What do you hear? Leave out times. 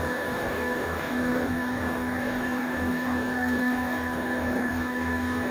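Motor and propeller of a 1/5-scale Art-Tech Cessna 182 RC plane heard from on board in flight: a loud, steady whine.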